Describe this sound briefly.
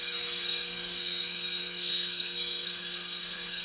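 Silverlite Spycam 2 coaxial RC helicopter flying, its small electric motors and twin rotors giving a steady high-pitched whine over a low hum.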